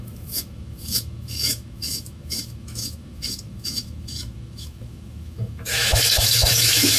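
BIC Flex 4 four-blade disposable razor scraping through beard stubble under shaving foam in short, even strokes, about two a second. About six seconds in, a tap runs loudly into the sink, with three low knocks.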